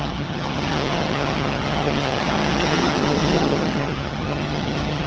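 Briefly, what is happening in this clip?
Small ocean waves breaking and washing up on a sandy beach.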